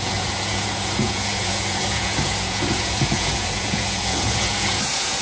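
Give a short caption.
Meat frying and sizzling in a frying pan while being stirred with chopsticks.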